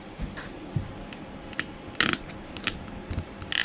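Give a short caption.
Scattered light clicks and knocks from hands handling the camera and small hardware.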